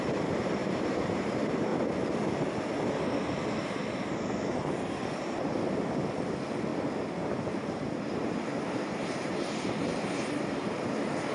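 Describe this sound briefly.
Several C-130 Hercules four-engine turboprop transports taxiing together, their engines and propellers running in a steady drone. It starts as a quieter hum with steady engine tones.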